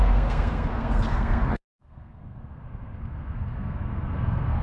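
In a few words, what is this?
ambient noise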